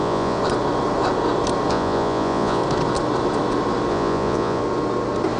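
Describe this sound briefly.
A tap being turned by hand with a socket ratchet.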